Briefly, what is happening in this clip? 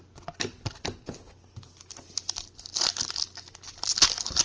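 Trading cards being handled with light clicks and slides.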